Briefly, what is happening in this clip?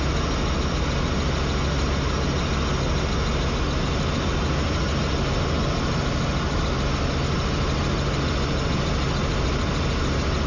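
Helicopter in flight: steady, unchanging engine and rotor noise, a low drone with a thin high whine above it.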